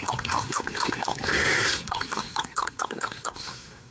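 A person clapping quickly, about four to five claps a second, which stops about three and a half seconds in.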